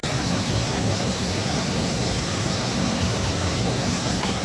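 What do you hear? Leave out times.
Waterfall rushing.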